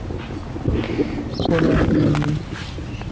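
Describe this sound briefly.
Outdoor lakeside ambience.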